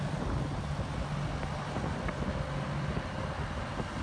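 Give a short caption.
Wind buffeting the microphone of a phone carried on a moving motorcycle, over engine and road traffic noise.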